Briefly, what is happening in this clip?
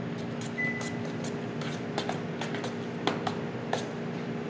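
Steady electrical hum of kitchen equipment, with scattered sharp clicks and knocks and a few short, faint high beeps.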